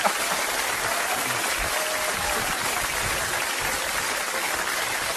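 Audience applauding, a steady wash of clapping.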